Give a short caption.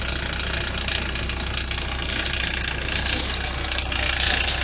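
Steel logging chain rattling and clinking in several short spells as it is pulled and wrapped around a log, over a steady low hum.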